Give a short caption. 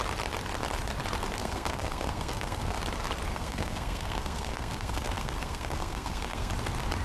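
Steady rain falling, with many small ticks of single drops striking close by.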